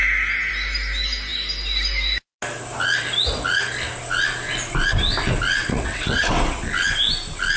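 A bird splashing as it bathes in shallow water. After a sudden cut, a run of short, high squeaky chirps repeats about twice a second, with a few soft thumps under them.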